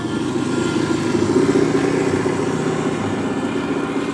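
Radio-controlled scale crawler truck's electric motor and geartrain running steadily.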